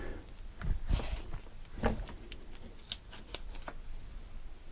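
Small plastic model parts being handled and set down on a cutting mat: a run of irregular sharp clicks and taps over the first four seconds, then quieter handling.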